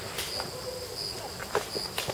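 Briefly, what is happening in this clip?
Steady high-pitched insect chorus.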